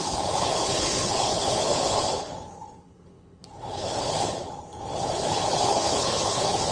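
Hair dryer blowing with a steady hiss and a faint whine. About two seconds in it dies away to near silence for about a second, with a click, then comes back up, dips briefly once more and runs steady again.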